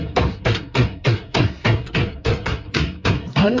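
A series of sharp knocks, evenly spaced at about three a second, over a steady low hum.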